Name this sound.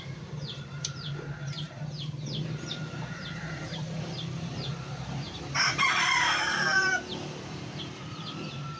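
rooster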